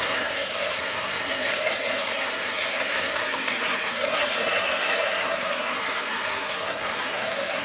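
Model trains running on a toy train layout: a steady rumble of wheels on track with a thin, steady whine that briefly dips twice.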